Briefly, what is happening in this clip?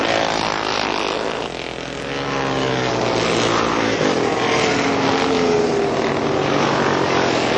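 Racing motorcycle engines passing at speed one after another, each one's pitch dropping as it goes by. The sound swells and fades several times.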